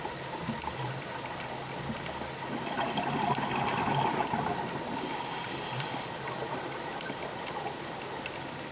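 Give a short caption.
Scuba diver breathing through a regulator underwater.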